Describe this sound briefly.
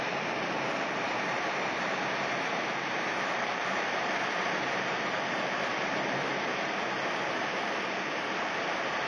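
A loud, steady rush of heavy thunderstorm rain pouring down.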